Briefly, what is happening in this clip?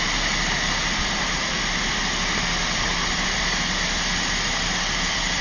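Nickel Plate Road No. 765, a 2-8-4 Berkshire steam locomotive, blowing off its excess built-up steam as a loud, steady hiss while it stands and cools down.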